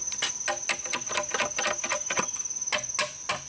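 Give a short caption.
Machete chopping a notch into a thick green bamboo pole.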